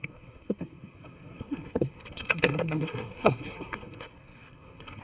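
Water splashing against the hull of a small wooden outrigger boat, with irregular knocks and clatters on the wood, busiest and loudest in the middle.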